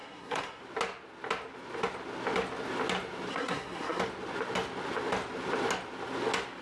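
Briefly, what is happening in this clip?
Power hammer striking a hot 52100 and 15N20 Damascus billet over and over, flattening ground ladder-pattern grooves.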